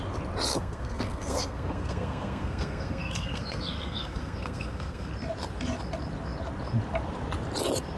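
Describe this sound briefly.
Close-up eating sounds of a man eating rice and grilled-eggplant salad by hand: chewing with his mouth full and a few sharp lip smacks.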